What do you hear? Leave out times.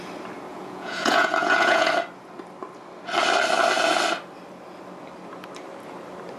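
Melted ice cream slurped up through a plastic straw from a glass bowl.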